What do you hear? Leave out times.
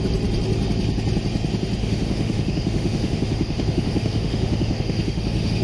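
Helicopter engine and rotor noise heard from inside the cabin: a loud, steady drone with a rapid low beat underneath.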